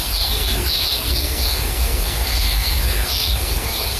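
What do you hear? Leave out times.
Small songbirds chirping faintly, in quick short clusters of high chirps repeated throughout, over a steady low background rumble.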